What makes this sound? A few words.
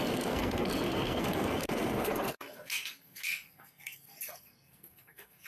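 lathe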